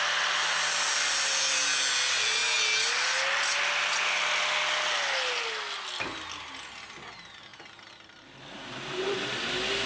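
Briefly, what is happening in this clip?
An angle grinder spins up and grinds a small steel bar clamped in a vise, its whine dipping under load.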